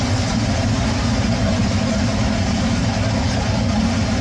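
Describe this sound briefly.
Kitchen exhaust fan running with a steady low hum.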